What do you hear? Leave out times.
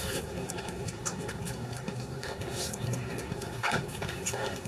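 Cutlery clinking against dishes and bowls while someone eats, in scattered sharp clicks.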